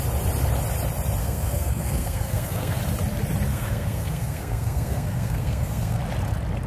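Wind rumbling steadily on the microphone over the wash of the sea, with no distinct event.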